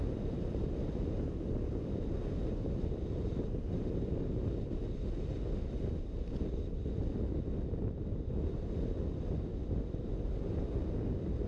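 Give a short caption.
Steady wind rush over a helmet camera's microphone while riding a Yamaha NMAX scooter at road speed, with the scooter's engine and road noise mixed in underneath.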